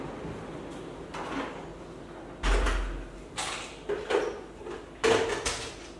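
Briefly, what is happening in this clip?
Soft grass broom sweeping a hard floor.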